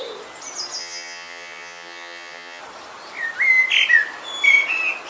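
Small songbirds singing outdoors: a quick run of high chirps right at the start, then a louder phrase of short whistled notes that jump in pitch, from about three and a half seconds in to near the end.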